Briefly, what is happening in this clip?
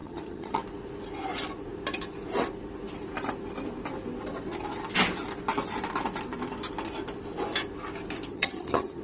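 A metal ladle stirring and scraping a sizzling onion-tomato masala in a pressure cooker. Steady frying sizzle under frequent sharp clinks of the ladle against the pot.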